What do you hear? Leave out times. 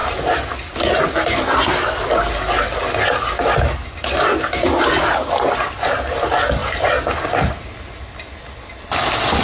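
Lamb and yogurt masala sizzling in a metal karahi.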